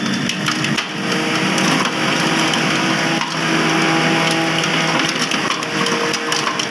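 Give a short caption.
Electric juicer motor running under load as beetroot pieces are pushed down the chute and ground, its pitch dipping and recovering again and again.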